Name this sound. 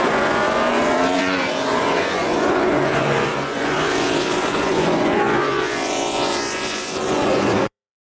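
motorcycle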